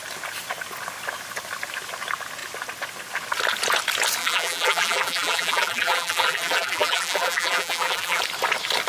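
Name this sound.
pond water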